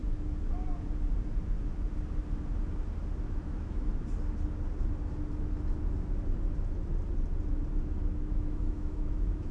Via dell'Officina, Trieste, Italy - harbor sounds from afar
9 September 2013